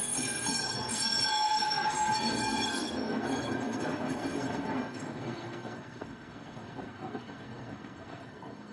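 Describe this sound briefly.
Vintage electric tram passing on street track.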